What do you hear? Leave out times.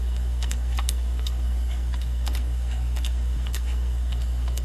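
Calculator keys pressed in an irregular series of soft clicks, keying in a three-number sum, over a steady low electrical hum.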